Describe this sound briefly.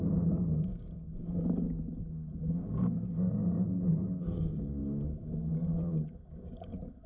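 Muffled underwater sound from a diver's camera.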